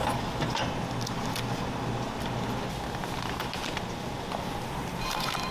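Kitchen clatter: a few light clicks and clinks over a steady low hum, with a faint high tone near the end.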